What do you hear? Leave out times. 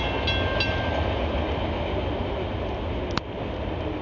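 Freight train cars rumbling past, their wheels clacking over the rail joints.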